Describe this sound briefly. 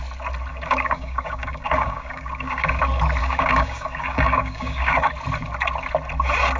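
Choppy water sloshing and splashing against the hull of a Northeaster Dory under sail, with a steady low wind rumble on the microphone.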